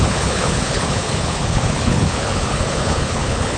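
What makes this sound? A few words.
ocean waves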